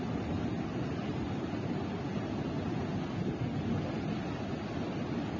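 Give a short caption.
Floodwater released through open spillway shutters rushing down a concrete dam chute.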